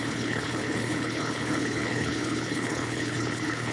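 Vehicle engine idling steadily, an even drone with no change in speed.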